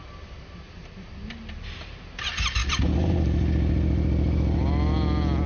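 Motorcycle engine being started: a short crank about two seconds in, then the engine catches and settles into a loud, steady idle.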